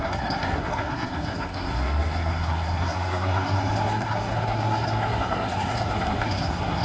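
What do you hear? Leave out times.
Diesel engines of heavy earthmoving machinery running steadily, a deep rumble that swells and eases several times.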